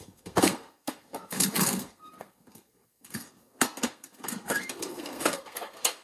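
Metal toolbox set down on a concrete floor and opened, with sharp clanks from the box and lid and the tools inside rattling. There are loud knocks about a second and one and a half seconds in, then a run of clattering a few seconds later as the box is opened.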